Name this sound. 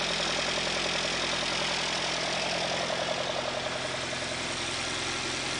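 car engine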